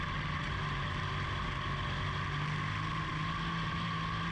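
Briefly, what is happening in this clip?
Dirt-track pro truck race car's engine at racing speed, heard from inside the cockpit with heavy road and wind noise.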